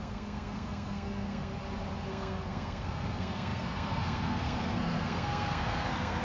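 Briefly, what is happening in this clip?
A locomotive-hauled passenger train pulling into a station.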